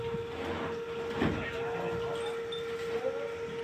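Crane running during a heavy lift, giving a steady mid-pitched hum over a noisy machine drone, with one clank about one and a half seconds in.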